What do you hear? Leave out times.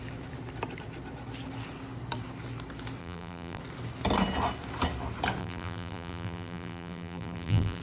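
Beaten egg frying faintly in oil in a frying pan, with scattered taps and scrapes of a wooden spatula against the pan as the egg is broken up and scrambled.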